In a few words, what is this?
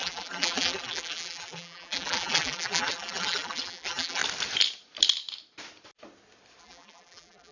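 plastic wrapping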